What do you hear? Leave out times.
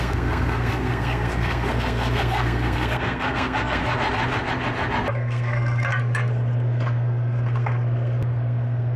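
Scattered rubbing and scraping with light knocks, over a steady low hum that changes abruptly several times.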